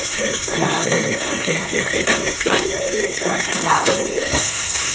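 Chicken leg pieces sizzling as they shallow-fry in hot oil in a kadhai, with a metal spatula scraping and knocking against the pan a few times as the pieces are turned.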